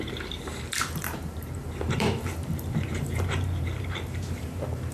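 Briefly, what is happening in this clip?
Close-miked chewing of jerk chicken and shrimp, with scattered sharp clicks and smacks from the mouth and the plastic fork in the takeout tray, over a low steady hum.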